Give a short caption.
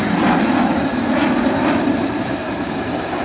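Jet engine noise on a flight line: a steady rushing sound with a thin turbine whine.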